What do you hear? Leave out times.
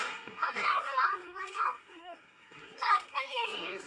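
A young child's high-pitched wordless calls and squeals, several in a row with gliding pitch.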